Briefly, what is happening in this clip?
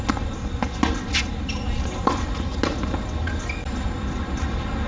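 Tennis balls struck by rackets and bouncing on a hard court: scattered sharp pops through a rally.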